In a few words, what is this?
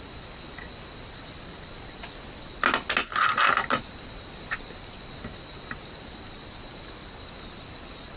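handling noise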